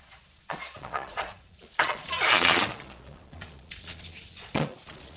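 A few short knocks and a longer rustling noise, like a wooden door and handled paper, over a low steady hum.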